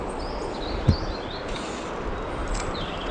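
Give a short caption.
River water running in a steady rush.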